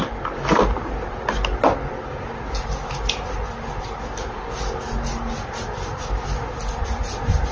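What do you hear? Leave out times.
Soft rubbing and rustling of hands working through long hair and clothing.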